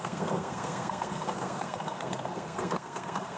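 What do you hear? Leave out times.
Miniature steam railway carriages rumbling and rattling over the track.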